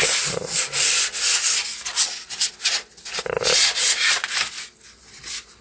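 A hand rubbing and sliding over sketchbook paper while a page is lifted and turned, a rough, scratchy friction noise that stops about a second before the end.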